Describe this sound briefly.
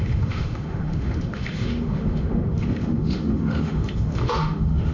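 Water with a dissolved stock cube being poured into a cooking disc full of vegetables and catfish, a steady pouring splash, with a few light knocks of the container.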